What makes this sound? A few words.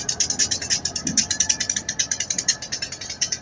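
locomotive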